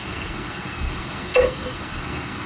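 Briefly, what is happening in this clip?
Batter for bánh rế sesame lattice cakes sizzling in hot frying oil in a wok, a steady hiss.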